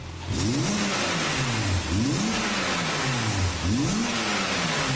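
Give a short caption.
Porsche 991.2 Carrera S 3.0-litre twin-turbo flat-six blipped again and again through an Armytrix valvetronic exhaust, each rev rising and falling quickly back to idle. The first series of revs is with the exhaust valves closed.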